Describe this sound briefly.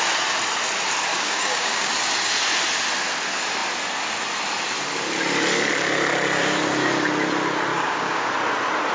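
Scania K230UB single-deck diesel city bus driving past at close range, its engine running with tyre and road hiss over steady traffic noise.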